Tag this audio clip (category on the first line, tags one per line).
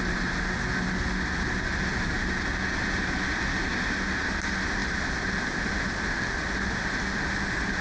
Soundscapes > Nature
Dendrophone
nature
field-recording
raspberry-pi
natural-soundscape
weather-data
alice-holt-forest
phenological-recording
data-to-sound
artistic-intervention
modified-soundscape
sound-installation
soundscape